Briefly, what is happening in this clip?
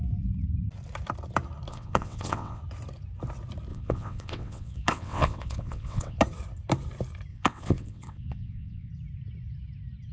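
A wooden spatula knocks and scrapes against a black skillet and a stainless steel pot as scrambled eggs are tipped out: a string of sharp clacks over a low rumble.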